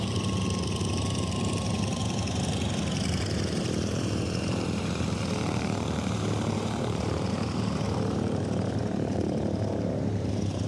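Light propeller aircraft's piston engine running steadily at low power, a constant even engine note.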